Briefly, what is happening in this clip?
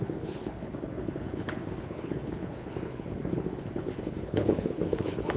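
Handheld garment steamer running against a jacket, a low, fast-pulsing buzz as it puts out steam.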